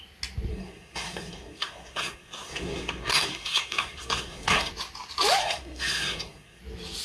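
Paper envelope rustling and crinkling as it is handled, with two sharper crackles about three and four and a half seconds in.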